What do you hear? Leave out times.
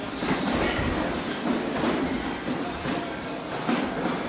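Boxing sparring in a gym ring: irregular thuds of gloved punches and footsteps on the ring floor over steady room noise, with indistinct voices.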